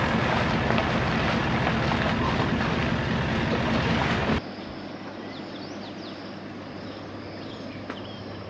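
A 4x4 driving on a wet road: a steady rush of engine and tyre noise. It cuts off sharply about four and a half seconds in, leaving quieter outdoor ambience with a few short bird chirps.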